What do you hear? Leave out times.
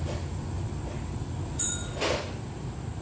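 Steady low rumble of a diesel passenger train idling at the platform.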